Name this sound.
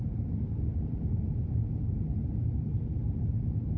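airliner cabin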